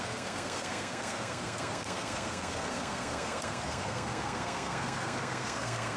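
Steady outdoor background hiss with a few faint light taps in the first half.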